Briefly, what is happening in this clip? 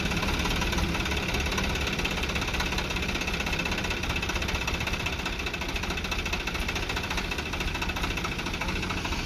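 Diesel engine of a Swaraj 744 FE 4WD tractor idling steadily, the tractor standing still.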